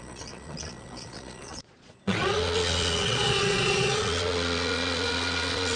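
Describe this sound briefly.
Plywood board handled and slid on a table saw's top.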